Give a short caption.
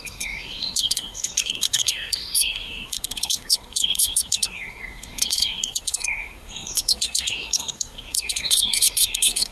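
Mice squeaking: many short, high chirps and quick runs of sharp chattering clicks.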